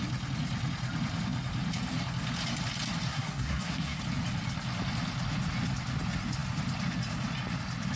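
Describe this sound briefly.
Vehicle engine running steadily, a low even hum with a rumble underneath.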